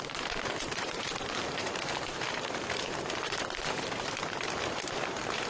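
Wood fire burning in a fireplace: logs crackling with frequent, irregular small pops over a soft steady hiss.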